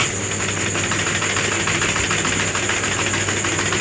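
Domestic sewing machine running, stitching through layered cloth with a faint, steady, even clatter of stitches.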